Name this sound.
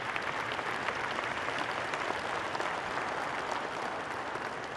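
audience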